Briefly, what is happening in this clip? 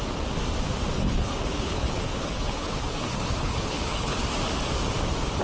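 Wind buffeting the camera microphone as a heavy, steady low rumble.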